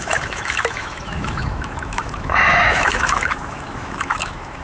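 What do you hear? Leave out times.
River water splashing and trickling as a small bass is played in on a fly line.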